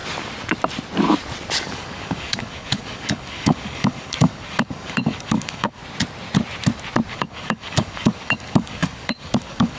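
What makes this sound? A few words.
mortar and pestle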